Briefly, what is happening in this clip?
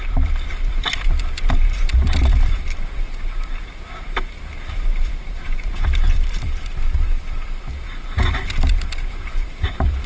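Downhill mountain bike ridden fast over a rocky, rooty dirt trail: a steady low rumble of tyres on dirt, broken by frequent sharp clanks and rattles of the bike over bumps.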